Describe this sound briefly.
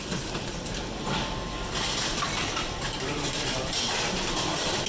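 Tableware and utensils clinking and clacking during a meal: scattered light clicks.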